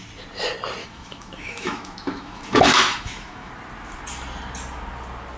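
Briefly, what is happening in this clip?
Tennis ball knocking into a plastic automatic dog ball launcher.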